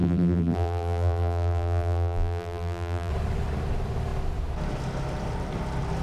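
Inflatable dinghy's outboard motor running steadily underway, its note shifting slightly about four and a half seconds in.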